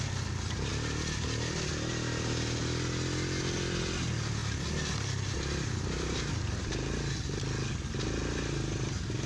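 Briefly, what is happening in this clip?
Small youth racing quad's 90cc-class engine running hard on a cross-country course, its pitch repeatedly rising and falling as the throttle is worked and gears change.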